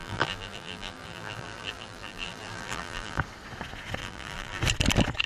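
Handling noise close to a body-worn camera while a hooked summer flounder is held and unhooked: a few sharp clicks and knocks, with a quick cluster of louder ones about four and a half seconds in, over a faint steady hiss.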